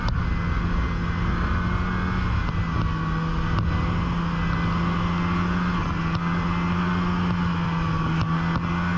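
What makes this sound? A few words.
snowmobile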